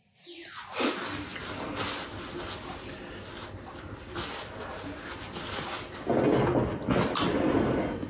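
A man sniffling and blowing his nose into a paper napkin, with the napkin rustling as he wipes and folds it; two louder nasal bursts come about six and a half and seven and a half seconds in.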